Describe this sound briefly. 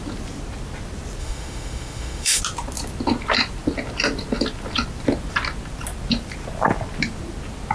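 Close-miked chewing of soft chocolate layer cake with cream, wet and irregular. A few sharp clicks stand out, about four louder ones spread through, as a metal fork cuts into the cake's chocolate coating.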